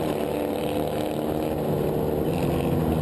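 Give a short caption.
Autocross buggy engine heard from on board at racing speed, revving up and down through the gears, its pitch repeatedly climbing and dropping.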